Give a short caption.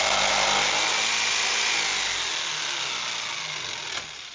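Electric jigsaw cutting a wooden board. After quiet handling sounds.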